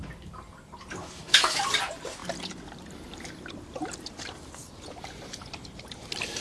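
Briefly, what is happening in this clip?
Water splashing and dripping as a koi is handled in a net and lowered in a fish sock into a shallow measuring bowl.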